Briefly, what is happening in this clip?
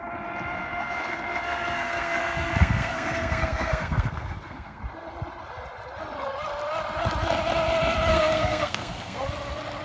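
RC Pro Boat Miss Geico V3 racing catamaran's brushless electric motor running at speed on a 4S battery.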